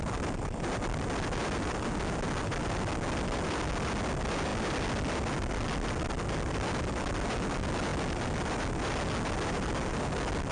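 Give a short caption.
Loud, steady wind rush on the microphone from a moving passenger train, close to full level, with the train's running noise under it.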